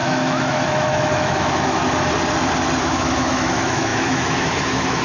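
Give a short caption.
Two GE diesel-electric locomotives, a GEU-40 leading and an AGE-30 behind, passing close by as they haul a container train away from the station. Their engines and wheels make a loud, steady noise.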